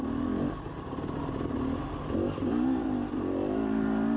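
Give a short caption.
Off-road dirt bike engine revving up and down with the throttle.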